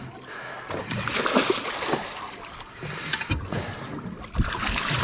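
Water splashing beside a small boat as a hooked yellow-lip emperor thrashes at the surface. Low thumps and knocks come in the second half.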